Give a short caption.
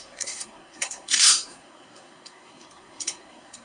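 Hands handling a trading card in a hard plastic case and its cardboard box: scattered clicks, taps and rustles.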